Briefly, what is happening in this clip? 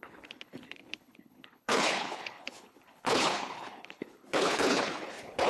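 Gunshots on a shooting range.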